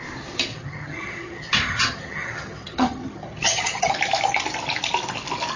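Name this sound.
water pouring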